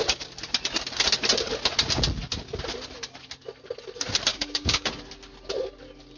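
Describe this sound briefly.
Domestic pigeons cooing repeatedly in a loft, with clusters of sharp wing claps and flutters as birds take off and land.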